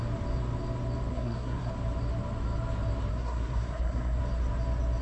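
Car engine idling with a steady low rumble, together with a steady mechanical hum.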